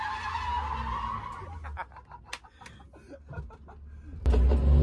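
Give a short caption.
A car's engine revving up and down while its tyres squeal as it drifts.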